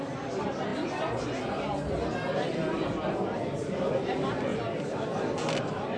mainz, mombacher straße: portugiesisches vereinsheim u.d.p. - the city, the country & me: portuguese restaurant
portuguese restaurant of sports club U.D.P. (uniao desportiva portuguesa de mainz 1969), nice ambience and great food
the city, the country & me: october 16, 2010